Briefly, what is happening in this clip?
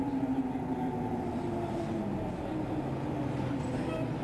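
2012 Nova Bus LFS city bus under way, heard from inside the cabin: its Cummins ISL9 diesel engine and ZF EcoLife automatic transmission run with a steady hum.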